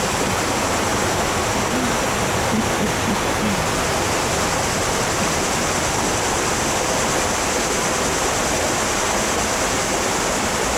Cognin, France - Le Forezan
Près du nant du Forezan une petite rivière au calme près de la ferme du Forezan à Cognin.